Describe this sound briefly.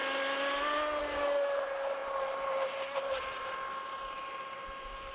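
WL Toys WL915 RC speedboat's brushless motor and propeller whining steadily as the boat runs on the water.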